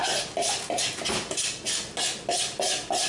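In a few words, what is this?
mixing bowl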